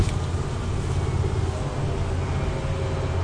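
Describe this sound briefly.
Red Alfa Romeo Giulia idling with a steady low hum.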